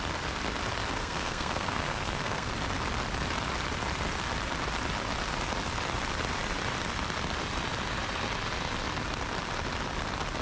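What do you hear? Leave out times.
Heavy rain falling steadily on a wet road and pavement, a dense even hiss.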